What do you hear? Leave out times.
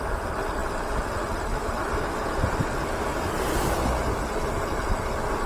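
Steady wind rush on the microphone with the tyre and road noise of an e-bike riding along a paved street, heaviest in the low rumble.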